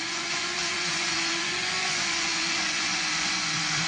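Ninja personal-size blender running steadily, blending a smoothie of frozen mixed berries, spinach and almond milk in its cup: a loud, even whir over a steady motor hum.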